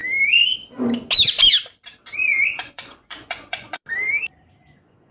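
Rose-ringed parakeet calls: a rising whistle, a loud harsh squawk, a wavering whistle, a quick run of short clicks, then another rising whistle, ending about four seconds in.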